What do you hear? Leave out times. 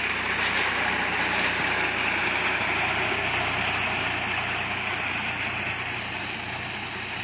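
Tractor-mounted reaper running as it cuts through tall standing crop: a steady engine with the rushing of the cutter and stalks.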